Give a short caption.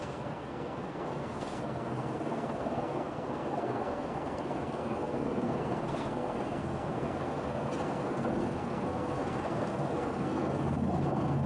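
Coast Guard MH-60 Jayhawk helicopter approaching and coming in to land, its engine and rotor noise growing steadily louder.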